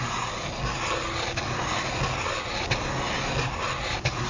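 Pen tip scratching over watercolor card as curved lines are drawn, with a few faint ticks.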